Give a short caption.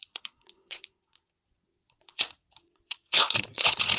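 Foil wrapper of a Pokémon booster pack being torn open and crinkled.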